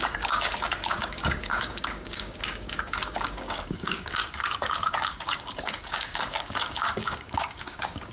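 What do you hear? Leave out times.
Border collie eating dry kibble from a stainless steel bowl: rapid, irregular crunching and chewing, with kibble and her muzzle clinking against the metal bowl.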